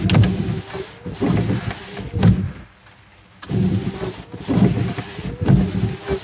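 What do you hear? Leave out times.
Jeep windshield wiper motor running and the wiper arms sweeping, with a faint whine and a knock or thump at each stroke.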